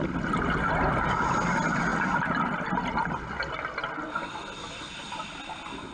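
Scuba diver exhaling through a regulator underwater: a bubbling rush that swells for about two to three seconds and then fades.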